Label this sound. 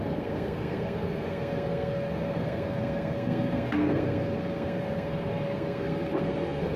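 MIG welder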